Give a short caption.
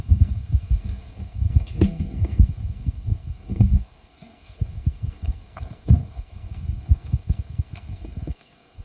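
Microphone handling noise: irregular low thumps and rubbing, with a few sharp clicks, as a microphone is held and passed between two people.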